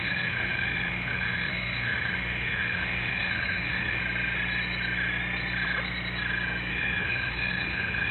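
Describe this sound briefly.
Night chorus of small animals chirping in a steady, even rhythm, over a faint steady low hum.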